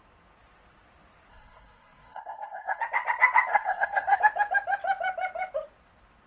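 Palm civet's mating call, made by an animal in heat: one rapid chattering call of about nine pulses a second, starting about two seconds in and lasting some three and a half seconds, its pitch rising briefly and then sliding slowly down. A faint steady high-pitched whine runs behind it.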